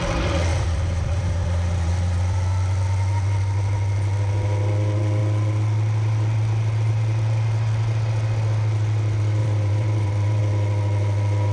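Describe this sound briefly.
Vehicle engine running steadily while under way, a loud low hum.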